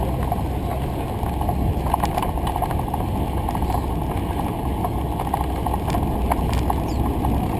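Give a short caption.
Bicycle ride heard through a bike-mounted action camera: a steady low wind rumble on the microphone with rolling noise from the ride, broken by a few short sharp rattles.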